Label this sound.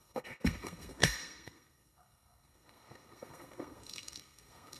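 knocks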